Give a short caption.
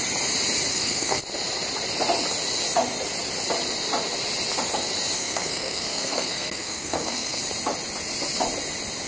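Small wood cooking fire ticking and crackling faintly under a pot of boiling bananas.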